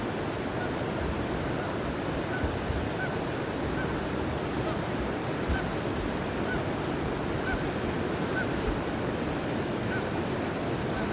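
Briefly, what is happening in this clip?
Steady rush of river water pouring through a dam and its rapids.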